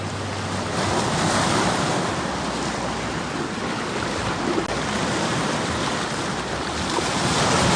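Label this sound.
ocean waves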